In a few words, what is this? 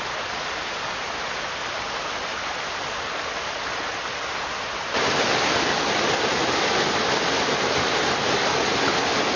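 stream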